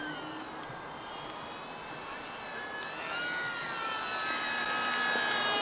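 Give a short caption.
Durafly Slow Poke RC model airplane's electric motor and propeller whining in flight, the pitch wavering with throttle.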